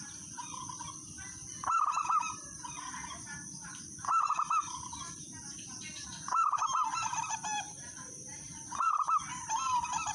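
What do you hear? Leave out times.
Zebra dove (local perkutut) cooing.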